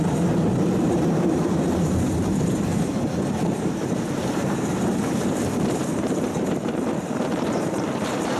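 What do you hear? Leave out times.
Tram running along its track, heard from inside the car.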